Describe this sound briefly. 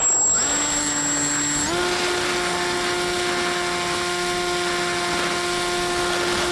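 Electric motor and propeller of a foam RC model plane, heard from its onboard camera.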